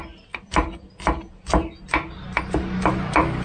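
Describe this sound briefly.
Coconut milk pouring from a carton into a stainless steel pot, with knocks and clinks as the carton and pot are handled.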